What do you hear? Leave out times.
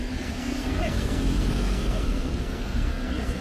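Rainy city-street traffic.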